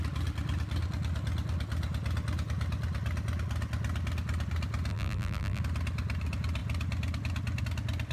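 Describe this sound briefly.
Custom Harley-Davidson chopper's V-twin engine idling steadily through chrome drag pipes.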